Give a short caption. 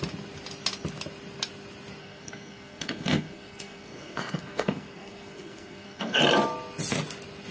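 Irregular clicks and light knocks of an amplifier circuit board and small parts being handled on a workbench, over a faint steady hum.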